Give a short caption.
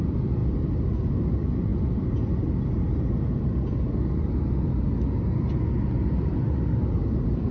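Jet airliner cabin noise during descent: a steady low rumble of engines and rushing air, with a few faint clicks.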